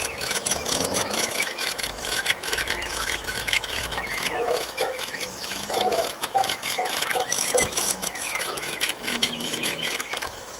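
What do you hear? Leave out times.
Garden rake scraping faintly over loose bare soil in repeated strokes, raking sown lawn seed just under the surface.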